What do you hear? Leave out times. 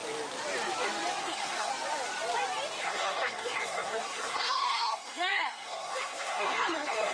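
Many children's voices shouting and chattering at once over the steady hiss and splash of splash-pad water jets.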